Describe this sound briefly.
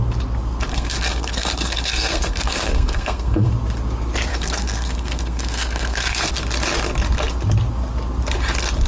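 Foil trading-card pack wrappers being torn open and crinkled, with cards handled and stacked between tears; faint, irregular crackling.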